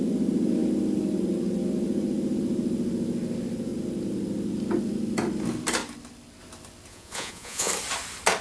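A low chord on an out-of-tune white Yamaha grand piano ringing and slowly fading, then damped off about six seconds in. Near the end comes a series of sharp clicks and knocks.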